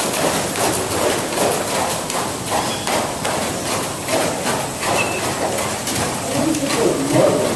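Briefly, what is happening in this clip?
Hoofbeats of a Thoroughbred horse moving under saddle on the footing of an indoor arena, a steady run of strides.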